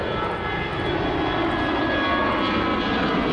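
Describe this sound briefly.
Airbus A320-214's two CFM56-5B turbofan engines at takeoff climb power as the jet passes overhead.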